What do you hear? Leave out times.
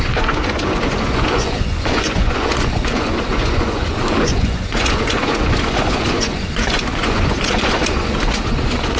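Mountain bike descending a dry dirt trail at speed: wind rumbling on the action camera's microphone over tyre noise on the dirt, with the bike rattling and knocking over roots and bumps.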